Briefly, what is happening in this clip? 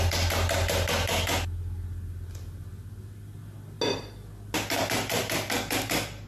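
Wire whisk beating egg batter in a glass bowl.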